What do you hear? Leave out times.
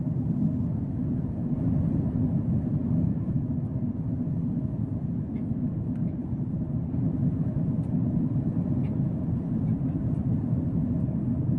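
Steady low roar of an Airbus A330-200's engines and airflow, heard inside the cabin over the wing while the airliner climbs through cloud.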